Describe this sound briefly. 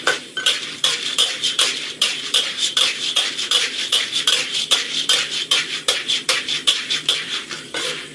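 Metal spatula scraping and stirring dry popcorn kernels around a steel wok, with many irregular clicks and rattles as the kernels and spatula hit the metal, over a steady hiss.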